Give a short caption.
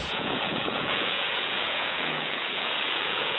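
Aircraft landing noise.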